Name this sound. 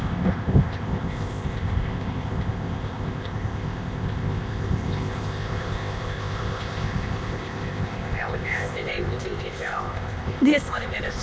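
truck engine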